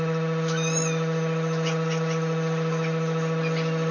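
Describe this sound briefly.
A steady electrical hum, with faint scattered crackles from a pan cooking on a gas burner.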